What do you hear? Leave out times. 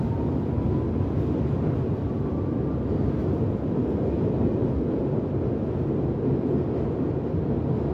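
MTA R62 subway train running on the rails with a steady heavy rumble.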